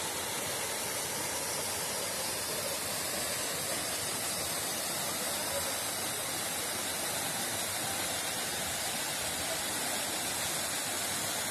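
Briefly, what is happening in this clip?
Steady rush of a mountain waterfall cascading down rock tiers.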